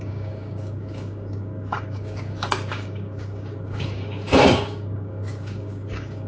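Kitchen handling sounds: a few light clicks and taps, and one louder short knock about halfway through, over a steady low hum.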